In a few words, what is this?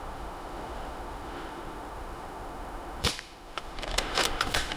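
airsoft rifle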